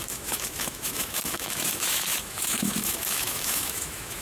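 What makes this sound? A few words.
leaf rustling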